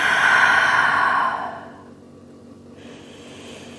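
A woman's long, audible exhalation through the mouth in a relaxing yoga breath, lasting nearly two seconds and fading out, followed about three seconds in by a much fainter breath.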